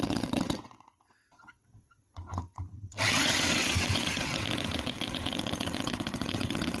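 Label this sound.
model engine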